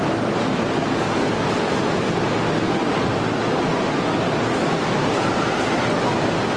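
Electric commuter train running slowly alongside a station platform, a steady noise of wheels on rails and running gear without any breaks.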